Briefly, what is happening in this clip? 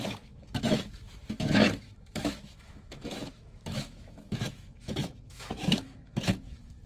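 A vehicle passing on the road.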